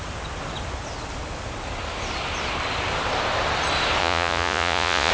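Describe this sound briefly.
Outdoor seaside ambience.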